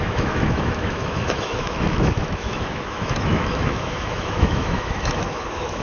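Wind buffeting the microphone in uneven low gusts while riding a bicycle in a race, with steady tyre and road noise underneath.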